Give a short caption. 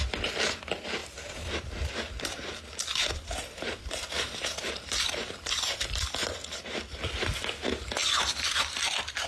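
Metal spoon scraping and crunching through thick, packed freezer frost, a dense run of small crunches.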